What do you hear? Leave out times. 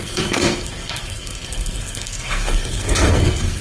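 Butter sizzling faintly as it melts in a hot cast-iron wok, with sharp knocks and irregular kitchen clatter.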